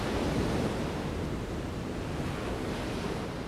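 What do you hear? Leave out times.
Ocean surf.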